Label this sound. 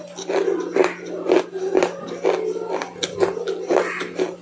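chewing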